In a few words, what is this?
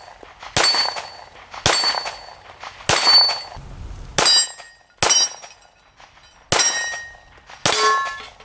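pistol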